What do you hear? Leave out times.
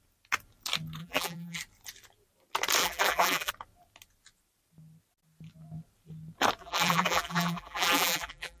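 Clear cellophane lollipop wrappers crinkling and crackling as they are handled and pulled open, in several separate bursts.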